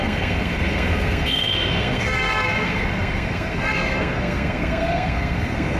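Street traffic with vehicle horns honking over a steady low rumble: a short high beep about one and a half seconds in, a longer horn blast right after it, and another short honk about four seconds in.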